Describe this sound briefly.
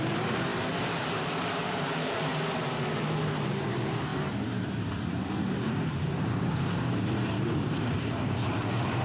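IMCA dirt modified race cars' V8 engines running at racing speed, a loud, continuous drone of several engines at once.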